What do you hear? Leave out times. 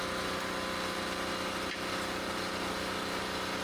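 An engine running steadily at idle, with a slow, even pulse underneath.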